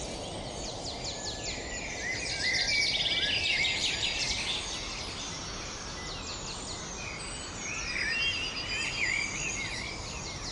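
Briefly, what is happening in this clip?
Birds singing: many short chirps and fast trills over a steady background hiss.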